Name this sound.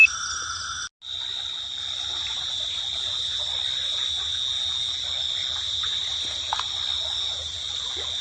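insects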